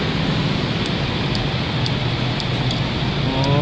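Steady street traffic noise, a continuous low rumble of passing vehicles. A person's voice starts near the end.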